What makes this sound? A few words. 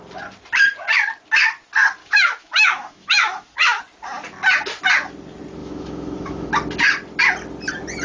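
puppies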